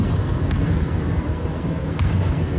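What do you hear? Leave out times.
A basketball bouncing on a hardwood gym floor.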